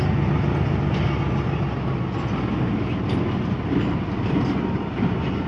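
Pakistan Railways GMCU-15 diesel-electric shunting locomotive passing close by, its diesel engine running steadily with the throttle notched up. A few faint clicks come from the wheels on the rails.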